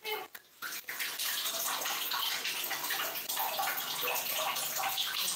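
Water splashing and pouring in a small tiled bathroom as someone bathes, starting about a second in and going on unevenly with many small splashes.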